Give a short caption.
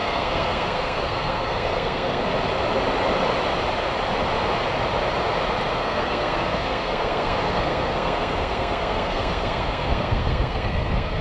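A train's steady running noise, slowly fading away.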